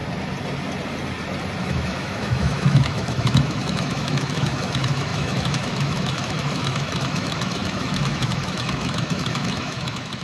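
Model train of Ecofret intermodal container wagons running past on model railway track: a steady low hum, with rapid clicking of the wheels over the rail joints from about two and a half seconds in until near the end.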